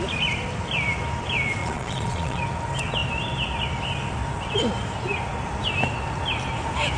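A songbird calling over and over in short, high, downward-slurred chirps, about one or two a second, over a steady low background rumble.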